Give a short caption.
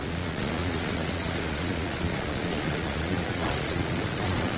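Steady rushing of stream water flowing over rocks, even and unbroken throughout.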